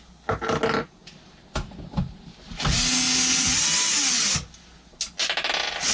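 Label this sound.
drill-driver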